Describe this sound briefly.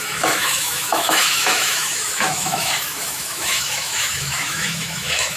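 Sliced bitter gourd, onion and potato sizzling in oil in a frying pan while a wooden spatula stirs them, with a scatter of scrapes and taps of the spatula against the pan.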